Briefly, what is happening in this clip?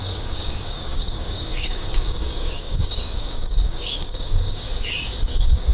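Insects chirring steadily in a fast, even pulse.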